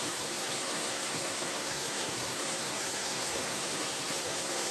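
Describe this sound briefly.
Waterfall cascading down a sloping rock face into a plunge pool: a steady, unbroken rush of falling and churning water.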